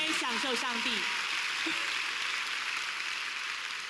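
A large congregation applauding, the clapping dying away gradually over a few seconds.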